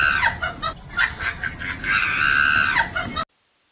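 A high-pitched scream held for about a second, heard twice about two seconds apart, each one dropping in pitch as it ends, over quick clicking beats. It cuts off abruptly about three and a half seconds in, leaving faint static hiss.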